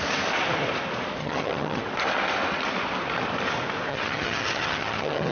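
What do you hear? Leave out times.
Ice hockey play on the rink: skate blades scraping the ice under a steady hiss.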